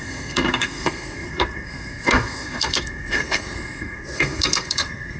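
Sharp metallic clicks and knocks as a socket on a click-type torque wrench is fitted to a nut clamped in a bench vise and tightened to 175 foot-pounds. There is one loudest click about two seconds in, a quick pair just after, and a cluster of four clicks near the end.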